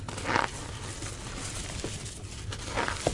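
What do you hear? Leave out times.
Reformed gym chalk blocks being crushed and crumbled by hand in loose chalk powder.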